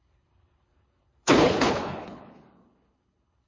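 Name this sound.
rifle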